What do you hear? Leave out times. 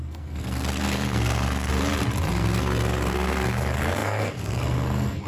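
Monster truck engine revving hard.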